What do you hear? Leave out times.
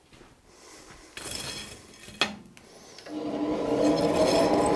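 A few light metal clinks as the tools are handled.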